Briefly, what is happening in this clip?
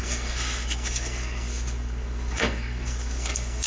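Foil trading-card pack wrapper being torn open and crinkled by hand. A few separate sharp clicks come first.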